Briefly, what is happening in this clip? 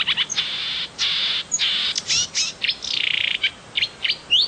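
Marsh warbler singing.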